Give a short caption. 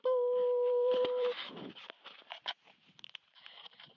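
A phone's microphone rubbed and knocked as the phone is handled against clothing, giving irregular rustling and clicking.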